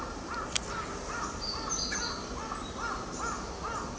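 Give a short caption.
Pale thrush calling: scattered short, harsh call notes among high thin notes, over a steady outdoor background.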